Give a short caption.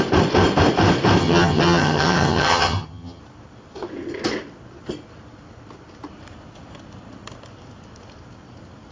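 Small countertop blender grinding fresh sweet corn kernels.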